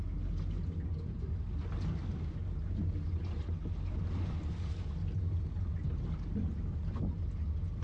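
Wind buffeting the microphone on an open boat at sea: a steady low rumble under a hiss of wind and water, with a few light knocks.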